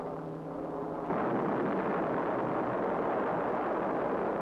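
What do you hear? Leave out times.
Propeller bomber's piston engines droning, steadily growing louder.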